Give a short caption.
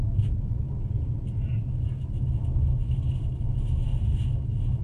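Passenger train running: a steady low rumble of wheels on rails heard from inside the carriage.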